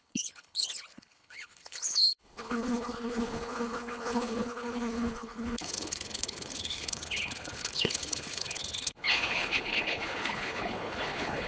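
A run of short animal-sound clips: high squeaky chirps for about two seconds, then a steady insect-like buzz for about three seconds, then a hissing noise that carries on to the end.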